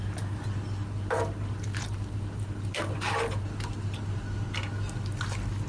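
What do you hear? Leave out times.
Broth being ladled into a ceramic soup bowl.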